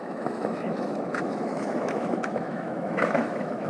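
Skateboard wheels rolling over rough concrete, a steady rumble, with a few sharp knocks scattered through it.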